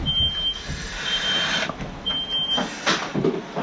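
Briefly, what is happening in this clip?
Repeated knocks, scrapes and crashes as ceiling material is pulled down with tools after a kitchen fire.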